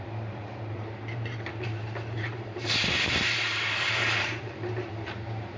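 A loud burst of hissing lasting about a second and a half, starting about halfway through, over a steady low hum.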